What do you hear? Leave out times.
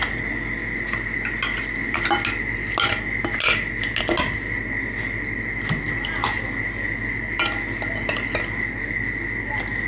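A metal utensil clinking and knocking against a stainless steel soup pot as fish is added to the boiling broth: scattered sharp clinks.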